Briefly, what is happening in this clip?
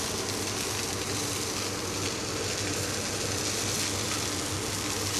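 Salmon fillet sizzling steadily in a hot frying pan, the heat turned off and the pan's remaining heat still cooking it, over a steady low hum.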